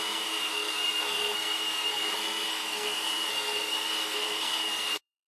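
Small electric chainsaw running under load, ripping lengthwise through a blackwood log on a chainsaw mill. It gives a steady motor whine held at one pitch over the noise of the chain cutting. The sound cuts off suddenly near the end.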